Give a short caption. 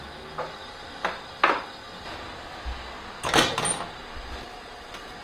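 Irregular clanks and thuds as dough pieces are dropped into and lifted from the metal pans of a balance scale and set down on a floured worktable. There are about six sharp knocks.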